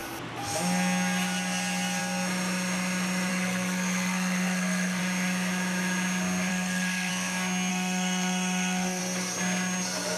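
Comgrow Robo 3018 CNC router's 775 DC spindle motor running at a steady pitch as its bit carves into a wood board. The louder spindle-and-cutting sound comes in about half a second in, replacing a quieter steady hum.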